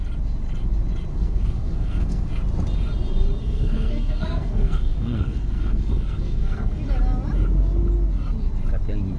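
Road noise inside a moving car's cabin: a steady low rumble from the engine and tyres, with indistinct voices over it in the second half.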